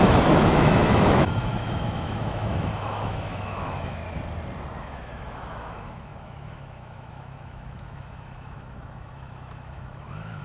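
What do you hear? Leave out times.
Triumph Trident 660's inline three-cylinder engine pulling hard under heavy wind rush on the rider's helmet microphone during a fast run, with faint rising engine pitch.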